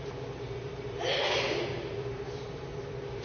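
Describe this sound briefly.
Pool balls being struck on a pool table.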